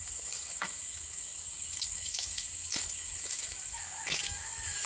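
A knife cutting the ends of coconut palm leaf strips makes a series of sharp clicks. The loudest come about a second in, near three seconds and just after four seconds.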